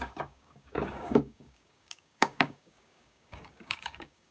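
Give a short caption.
Things being handled and moved around in a small room: scattered clicks and knocks with short rustles between them, and quiet gaps, as things are picked up and set down during tidying.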